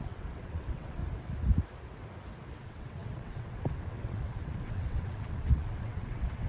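Insects chirping in a steady high-pitched pulse, about four chirps a second, over a low rumble, with two dull thumps about one and a half and five and a half seconds in.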